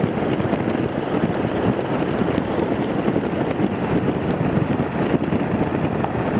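Steady wind rush on the microphone over the tyre and road noise of a Nissan Pathfinder towing an off-road caravan at speed on a corrugated dirt road, with a few faint ticks.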